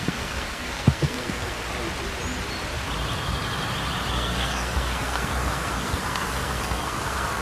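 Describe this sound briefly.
Outdoor ambience: a steady hiss over a low rumble.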